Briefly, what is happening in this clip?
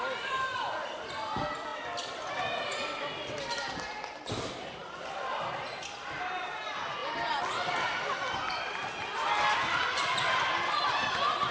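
Basketball being dribbled on a hardwood gym floor, the bounces heard as short knocks, under continuous shouting and chatter from players and spectators in a large indoor gym.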